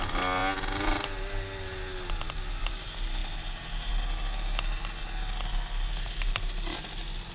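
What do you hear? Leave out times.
Two-stroke Aprilia RS motorcycle engines revving up and falling back through gear changes, over wind rumble on the microphone.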